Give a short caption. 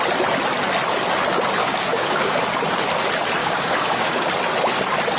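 A steady, even hiss like running water, unchanging and unbroken throughout.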